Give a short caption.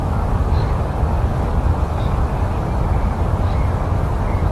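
Birds calling faintly with short chirps and a regular ticking call, over a steady low rumble.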